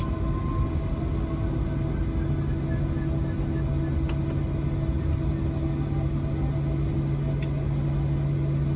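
Cabin noise of a Boeing 737-800 taxiing after landing: its CFM56-7B engines running at idle make a steady low hum over a constant rumble.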